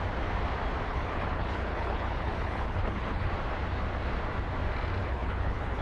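Steady road traffic noise from cars driving along a wide city boulevard, mostly a low, even hum.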